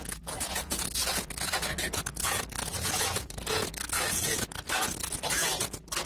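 Loud, rough rushing and scraping noise on the camera's own microphone, surging irregularly and cutting out for split seconds, over a steady low rumble.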